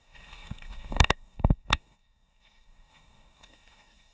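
Pool water splashing and sloshing as dogs swim, building to a few sharp splashes or knocks against the camera about a second in, then cutting off suddenly to faint lapping.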